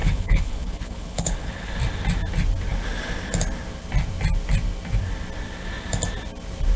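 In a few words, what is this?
computer mouse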